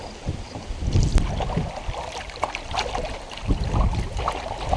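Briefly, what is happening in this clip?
Water slapping and splashing against a canoe's hull on a choppy river, with wind buffeting the microphone.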